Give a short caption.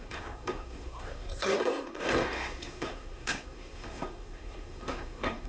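Scattered metal clicks and knocks from tools and parts being handled on a small two-stroke generator during carburetor removal.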